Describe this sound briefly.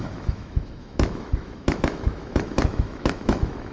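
Fireworks display.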